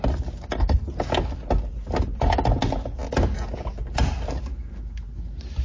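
Plastic clicks and knocks of a bulb socket being twisted clockwise into a Honda Civic's third brake light housing, with the hand handling the wiring harness: a string of sharp, irregular clicks over about five seconds, then it goes quieter.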